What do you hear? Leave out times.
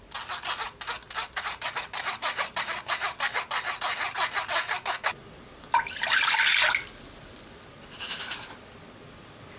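Lemon halves pressed and twisted on a glass reamer juicer, with irregular wet squishing and juice dripping.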